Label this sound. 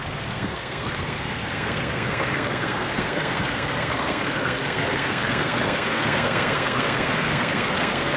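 spring water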